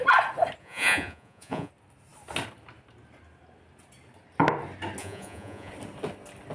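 Ceramic dishes knocking on a table as two people eat rice with their hands: a few light clinks, then a sharper knock a little over four seconds in as a small ceramic bowl is set down, followed by a faint steady hum.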